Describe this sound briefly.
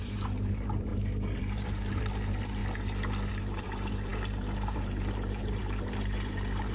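Whirlpool FL 5065 washing machine draining: its pump hums steadily while soapy water gushes from the drain hose into a bucket.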